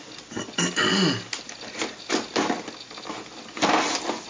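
A thick cardboard model-kit box handled in the hands: a few sharp knocks and scrapes of cardboard, the loudest about three and a half seconds in. A brief voice sound comes about half a second in.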